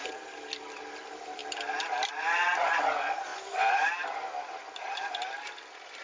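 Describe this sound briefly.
Hand screwdriver working the screws out of an electric fan motor's metal cover: sharp metal clicks and scrapes.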